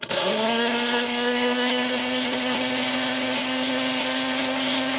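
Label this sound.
blender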